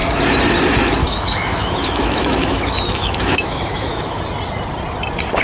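Outdoor ambience: faint birds chirping over a steady background hiss, with a couple of sharp clicks near the end.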